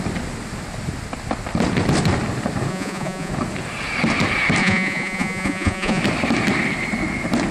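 Fireworks display: aerial shells bursting in a run of sharp bangs and crackles over a low rumble, with a steady higher hiss joining about three and a half seconds in.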